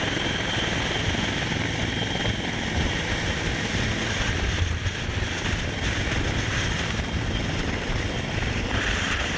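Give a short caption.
Coast guard rescue helicopter hovering directly overhead: steady, dense rotor and turbine noise with a high whine, heard from beneath it in the rotor downwash.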